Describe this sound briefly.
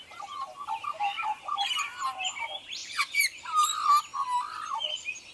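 Birds chirping steadily in a busy high twitter.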